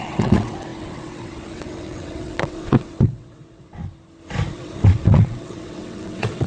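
Knocks and thumps of a heavy overlock sewing machine head being carried and set down onto its table, with loud double bumps about two and a half seconds in and again about five seconds in, over a steady low hum.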